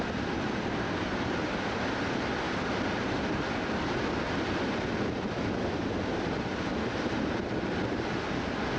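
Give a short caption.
A car driving at a steady speed: continuous road noise from the tyres, with wind and engine hum.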